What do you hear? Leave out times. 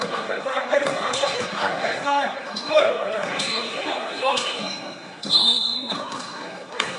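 Spectators' voices in an echoing school gymnasium during a basketball game, with a basketball being dribbled on the hardwood court.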